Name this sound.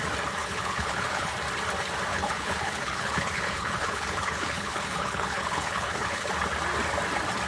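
duck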